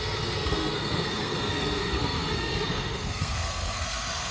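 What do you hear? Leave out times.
A 1928 Vulcan Iron Works 0-4-0 steam locomotive running, its noise carrying several steady high tones.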